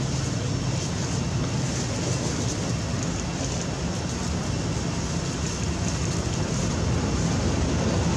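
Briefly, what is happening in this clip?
Steady outdoor background noise: a continuous low rumble with hiss above it, unchanging throughout.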